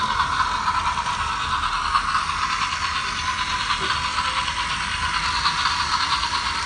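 Battery-powered Imaginarium Express toy locomotive running along plastic track, its small motor and plastic gears making a steady, fast, even whirring rattle.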